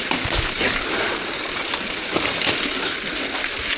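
Bicycle riding over a rough trail road, its parts rattling and clicking irregularly over a steady rushing noise, with the sharpest knocks about half a second in.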